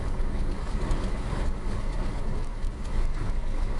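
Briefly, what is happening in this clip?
Steady road noise inside a car cruising at highway speed: a low rumble of tyres and engine that holds even throughout.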